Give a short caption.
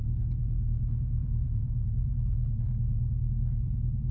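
Straight-piped C6 Corvette V8 with longtube headers, running steadily at low revs.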